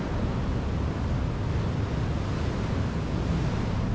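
Ocean surf breaking and washing into the mouth of a sea cave: a steady, loud rush of water with no separate events.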